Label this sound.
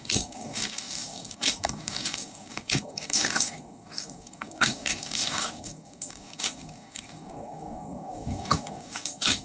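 slime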